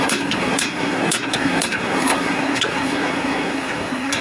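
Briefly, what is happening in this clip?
Hand hammer striking a cold chisel against the edge of sheet steel, notching teeth cold.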